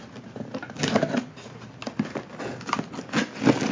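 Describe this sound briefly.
Corrugated cardboard shipping case being handled and opened by hand: irregular scraping, rustling and crinkling as the box is shifted on a wooden table and its sealed top flaps are pulled apart.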